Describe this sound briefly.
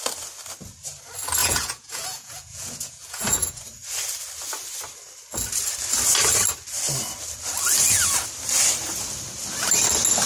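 Irregular metal scraping, clinking and shuffling as a truck leaf spring pack is moved and fed into position on a floor jack, with a few louder scrapes later on.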